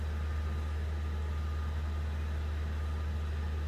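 2011 Ford Fiesta's engine idling steadily, a constant low hum.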